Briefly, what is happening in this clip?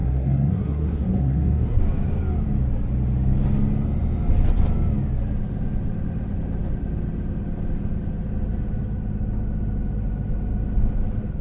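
MAN Lion's City A20 NL low-floor city bus under way, heard from inside the passenger cabin: engine and drivetrain running, the pitch rising and falling a few times as the bus speeds up and slows.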